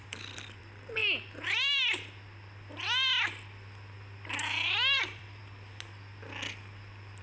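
A Persian cat meows four times over about four seconds, each call rising then falling in pitch, the last one rougher. A faint short meow follows. The calls run over a steady low hum and a few small clicks. They are demanding meows: she wants to be let out of the room.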